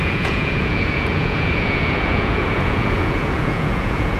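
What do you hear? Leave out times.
Jet airliner engines on landing approach: a steady rush of engine noise with a high whine that slowly drops in pitch.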